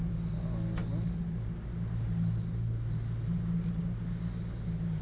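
Boat engine running steadily, a loud low hum, with wind and water noise on the microphone; the engine hum stops abruptly at the very end.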